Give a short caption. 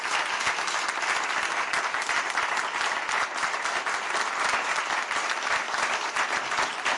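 Audience applauding: many people clapping together. It starts suddenly and keeps up at a steady level.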